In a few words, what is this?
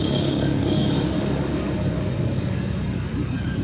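traffic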